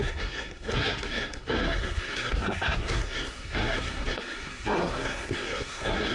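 Evil Wreckoning LB mountain bike riding down a rough dirt, root and rock trail at low speed: tyres rolling and scrabbling over the ground, with the bike clattering and knocking over bumps, a few sharp knocks about two and a half seconds in, and the rider's hard breathing.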